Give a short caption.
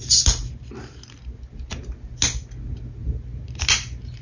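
Chris Reeve Large Sebenza 31 titanium frame-lock folding knife being opened and closed by hand, its pivot screw just loosened.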